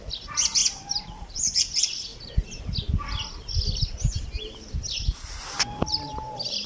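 Small birds chirping repeatedly in short high bursts, with scattered low thumps and a brief rush of noise about five seconds in.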